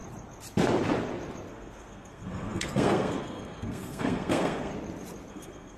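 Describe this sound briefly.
Firecrackers going off.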